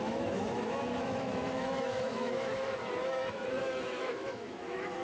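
Several motor engines running at once, their pitch rising and falling as they rev.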